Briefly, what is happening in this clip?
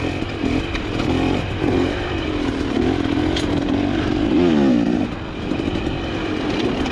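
Dirt bike engine running hard, its revs climbing and dropping constantly.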